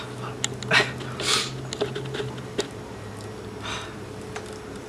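A person taking a few short, sharp breaths, four in all, the last near the end, with a few light clicks and taps in between.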